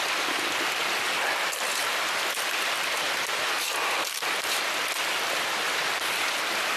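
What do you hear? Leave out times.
Wood campfire crackling, with scattered sharp pops over a steady hiss.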